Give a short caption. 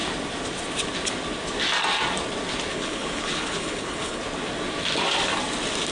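Several brief, soft rustles of fresh dill and cilantro sprigs being handled and laid onto the chopped vegetables in the pot.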